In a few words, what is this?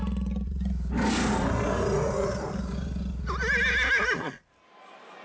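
roar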